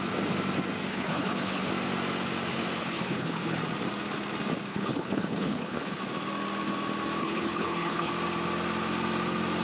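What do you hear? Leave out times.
Motorbike engine running steadily under load while riding up a mountain road, with wind rushing over the microphone.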